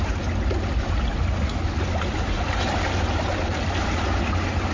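Seawater lapping and trickling among shoreline rocks, an even watery wash over a steady low rumble.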